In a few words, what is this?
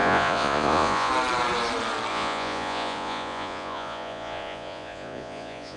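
model aircraft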